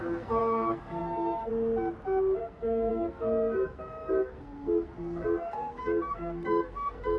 Turned by the hand of a woman in traditional dress.